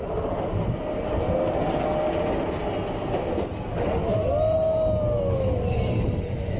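Expedition Everest roller coaster train rolling fast along its steel track, a continuous rumble and clatter of the wheels, with a squeal that rises and falls about halfway through.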